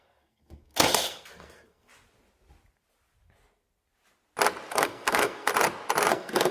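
A cordless nail gun fires a nail into door casing about a second in, each shot a single sharp crack with a short ringing tail. After a quiet pause, a quick run of short, sharp sounds begins near the end.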